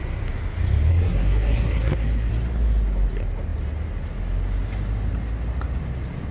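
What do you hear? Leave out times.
Street noise.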